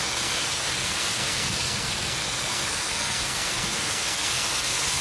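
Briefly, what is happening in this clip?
Heavy downpour falling steadily in a thunderstorm.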